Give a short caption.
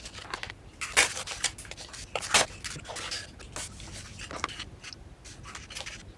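Sheets of painted paper rustling and crinkling as they are handled and laid onto a spiral-bound sketchbook, with a page being turned; soft, irregular crackles and taps.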